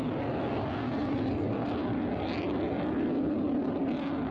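Jet noise from a Panavia Tornado's twin Turbo-Union RB199 turbofans in flight: a loud, steady rumble with a hiss above it.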